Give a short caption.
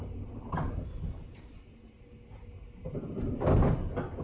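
Inside a JR 103 series 1500-subseries electric train: irregular knocks and clunks from the car and its running gear over a low steady hum.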